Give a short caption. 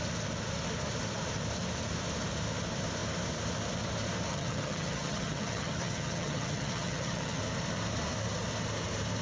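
Claas Lexion combine harvesters running under load while cutting and threshing rapeseed. Their engines and threshing machinery make a steady, loud drone with a low hum underneath.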